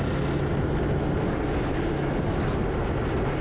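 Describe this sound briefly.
Road noise from a moving vehicle: an engine running at a steady speed under heavy wind rushing over the microphone.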